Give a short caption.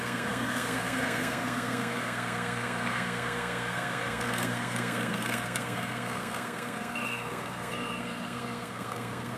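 A loader's engine running steadily in the background, its hum swelling a little now and then.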